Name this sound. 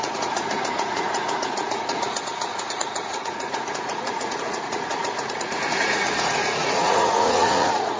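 moped engine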